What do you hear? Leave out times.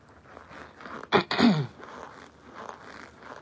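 Close-up crunching and chewing of baked cornstarch chunks in the mouth: a steady run of small crackles.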